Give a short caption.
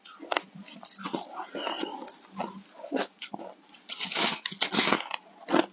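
Dense, irregular crunching and crackling of frozen shaved ice coated in matcha powder as it is squeezed into a ball in a gloved hand and bitten.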